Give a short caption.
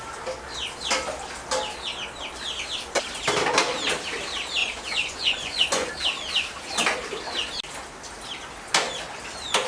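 Metal pots and pans knocking and clanking now and then as they are washed at a sink, over continual rapid, high chirping of birds.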